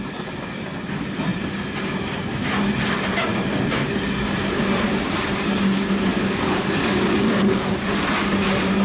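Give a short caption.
Loaded freight spoil wagons rolling past at speed behind a Class 66 diesel: a steady rumble of steel wheels on rail, with rapid clickety-clack as the bogies cross rail joints.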